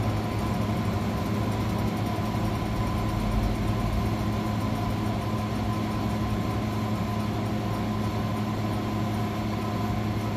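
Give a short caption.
Leblond Regal Servo Shift engine lathe running, a steady mechanical hum with a few constant tones.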